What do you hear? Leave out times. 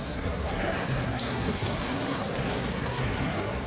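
Basketball being dribbled and bounced on a gym court, with players calling out and the echo of a large sports hall.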